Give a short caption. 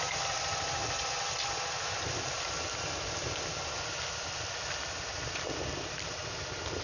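New Holland T7.170 tractor's diesel engine running steadily under load as it pulls a stubble cultivator through wheat stubble, growing slightly fainter as it moves away. Wind rumbles on the microphone.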